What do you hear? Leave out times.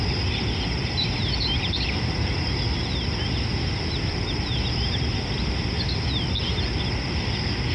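A steady high drone of insects.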